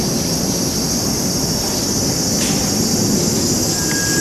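Insects chirring steadily in a continuous high-pitched drone, over a low background rumble; a single click about two seconds in.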